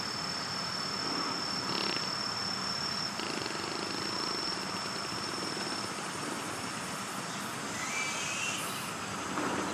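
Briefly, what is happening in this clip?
Insects calling.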